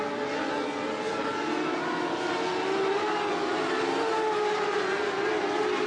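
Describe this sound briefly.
A pack of dirt-track modified race cars running laps on a clay oval.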